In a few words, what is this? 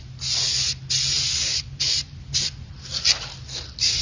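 spray paint can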